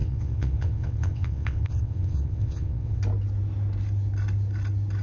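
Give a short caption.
A metal fork tapping and scraping on crisp, deep-fried coated chicken drumsticks and a ceramic plate: a run of sharp, irregular clicks and crunches over a steady low hum.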